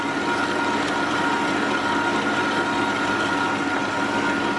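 Electric stand mixer running at a steady speed, its wire whisk beating cake batter in a stainless steel bowl: an even motor hum with a steady whine.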